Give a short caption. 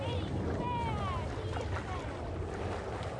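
Children's high-pitched calls and shouts, with no clear words, over wind rumbling on the microphone and light water noise.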